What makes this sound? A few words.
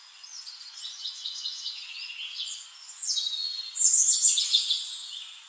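bird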